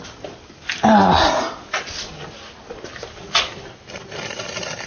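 Nearly empty can of expanding spray foam hissing faintly from about four seconds in, as only propellant comes out. Before it come a few sharp clicks and a short rough noise about a second in.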